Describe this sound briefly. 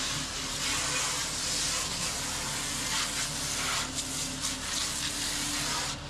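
Water hose spraying onto the steel discharge chute of a concrete mixer truck, washing it out.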